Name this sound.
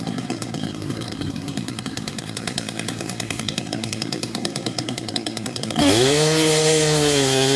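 chainsaw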